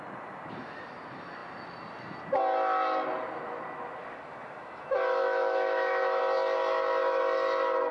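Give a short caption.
Diesel locomotive multi-chime air horn sounding four blasts: long, long, short, long. This is the standard grade-crossing signal. A low rumble of the train runs between the blasts.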